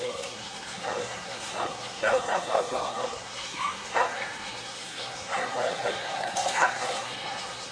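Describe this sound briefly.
A dog calling in a run of short pitched calls, several of them sliding in pitch, over background voices.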